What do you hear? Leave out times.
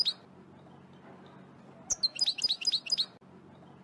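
European goldfinch singing.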